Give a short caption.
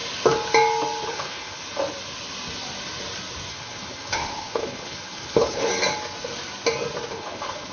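Garlic frying in oil in an aluminium pot, a steady sizzle, while a slotted metal spoon stirs and scrapes the pan, giving several short scrapes and ringing metal clinks. The garlic is being sautéed over a low flame to cook off its raw smell.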